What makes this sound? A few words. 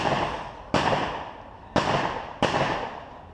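pistol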